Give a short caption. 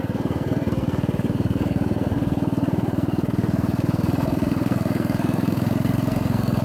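Small motorcycle engine running steadily as the bike rides along.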